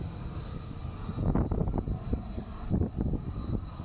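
Embraer E175 jet taxiing, its turbofan engines giving a steady high whine, with wind buffeting the microphone in gusts.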